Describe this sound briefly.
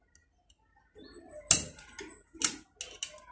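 A screwdriver tip prodding and scraping at a small black plastic lock clip inside a DNP DS-RX1 photo printer's roller assembly: scattered sharp clicks and taps of metal on plastic and metal.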